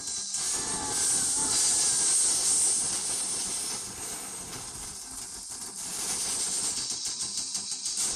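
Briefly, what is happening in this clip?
Live rock band (electric guitars, bass guitar and drums) playing loud, picked up by a phone's microphone so that it blurs into a distorted rushing wash.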